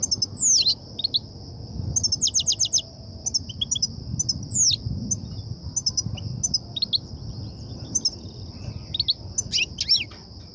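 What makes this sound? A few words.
goldfinch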